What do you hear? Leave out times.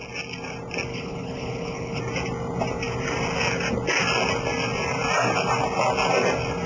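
Latex twisting balloons being handled and rubbed against each other as a thin white 160 is wrapped tightly around a blue balloon, with scattered short sharp sounds.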